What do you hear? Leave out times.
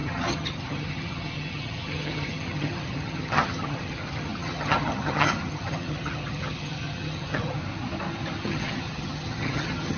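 Caterpillar 323 tracked excavator's diesel engine running steadily under load while its bucket digs into a rocky slope.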